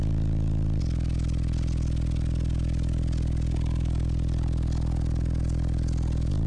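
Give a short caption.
Four Orion HCCA subwoofers in a custom sixth-order bandpass box playing a bass track very loud, heard inside the car.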